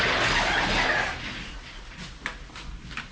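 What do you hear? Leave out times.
Automatic sliding glass entrance doors opening.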